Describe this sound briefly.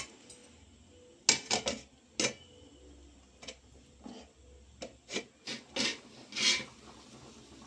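Aluminium cooking pot handled on a gas stove and covered with a metal plate as a lid: a string of short metal clanks and scrapes.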